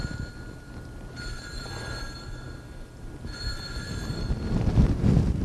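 Altar bells (Sanctus bells) rung three times, about two seconds apart, each a bright ring that fades in about a second. They mark the elevation of the consecrated host at Mass.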